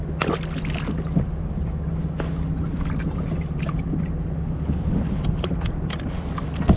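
A boat engine running steadily with a low hum. Scattered short clicks and knocks sound over it.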